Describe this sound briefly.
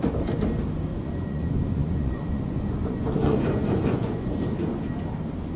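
Siemens Eurorunner class 223 diesel-electric locomotive running as it rolls slowly toward the camera, a steady low rumble.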